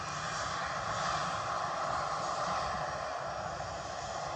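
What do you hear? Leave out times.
Airbus A320's twin CFM56 turbofan engines running as the airliner taxis along the runway.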